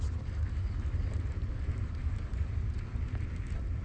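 Wind buffeting the microphone: a steady, uneven low rumble, with a brief sharp swish right at the start.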